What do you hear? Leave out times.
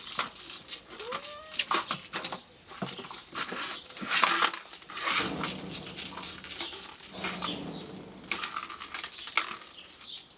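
A plastic ball-track cat toy being batted by kittens: the ball rattles and clicks around the circular track in repeated bursts, with paws tapping the plastic. Now and then a short, rising mew from one of the Norwegian Forest Cat kittens.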